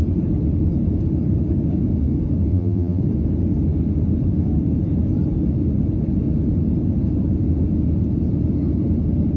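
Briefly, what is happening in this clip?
Steady low rumble inside the cabin of a Southwest Airlines Boeing 737 climbing out after takeoff: the jet engines at climb power and the rush of air over the fuselage, heard from a window seat.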